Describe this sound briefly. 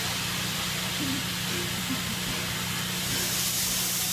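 Gresley A4 Pacific steam locomotive Bittern venting steam with a loud hiss, steady low hum underneath.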